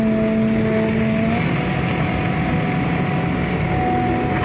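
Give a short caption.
JCB 3DX backhoe loader's diesel engine running steadily under way, heard from inside the cab.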